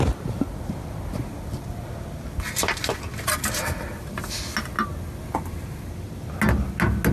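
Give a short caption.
A mallet taps repeatedly on the handle of a scraper wedged under the edge of a rear differential cover, prying the cover loose.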